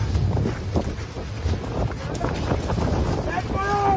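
Open safari jeep driving fast on a dirt track, heard through a phone's microphone: a steady low engine and road rumble with wind buffeting the mic. Excited human voices cry out near the end.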